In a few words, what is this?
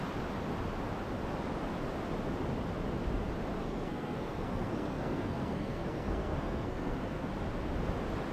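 ocean waves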